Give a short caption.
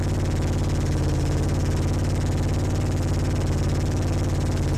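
1983 Honda ATC200E Big Red's single-cylinder four-stroke engine idling steadily through an aftermarket CRF230 exhaust.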